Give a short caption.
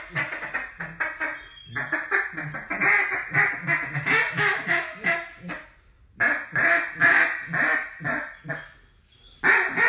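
Duck call being blown to imitate duck quacks.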